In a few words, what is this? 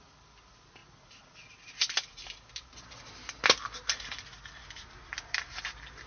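foil wrapper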